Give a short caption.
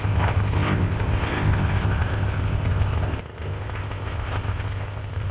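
Mitsubishi Montero's DI-D diesel engine idling with a steady low rumble as the 4x4 crawls over ruts at idle in low range.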